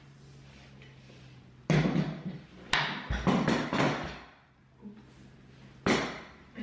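Thumps and knocks from a green tufted upholstered chair's parts being handled and fitted together during assembly: a thump about two seconds in, a sharp click about three seconds in with a quick run of knocks after it, and another thump near the end.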